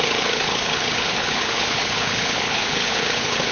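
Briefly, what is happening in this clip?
High-pressure water jets of a rotating undercarriage washer spraying against a car's underbody.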